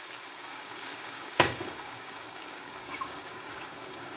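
Water hissing and trickling in a hot frying pan of rice and vegetables just after a cup of water has been poured in. There is a sharp knock about one and a half seconds in and a lighter click about a second later.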